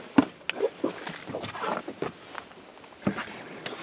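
Spinning reel and rod handling while a hooked sea bass is played: scattered sharp clicks and short rustles, the strongest about half a second in and another about three seconds in.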